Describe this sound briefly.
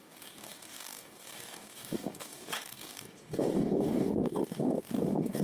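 Bicycle being ridden on pavement, its chain and gears giving off irregular clicks and rattles.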